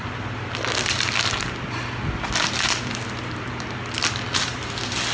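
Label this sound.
plastic packaging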